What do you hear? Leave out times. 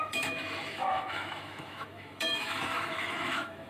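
Spatula stirring and scraping milk in an aluminium pan.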